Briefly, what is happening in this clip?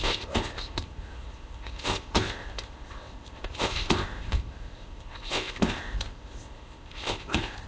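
Lacrosse ball thrown hard against a concrete wall and caught back in the stick, over and over.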